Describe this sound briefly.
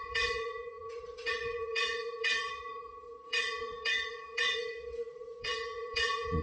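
Large hanging metal temple bell rung over and over.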